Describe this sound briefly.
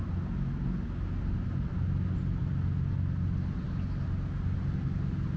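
Low, steady engine rumble from a motor vehicle or boat some way off.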